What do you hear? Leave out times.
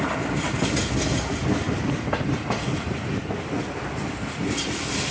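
Rail car train running along the track, heard from a window of the coach.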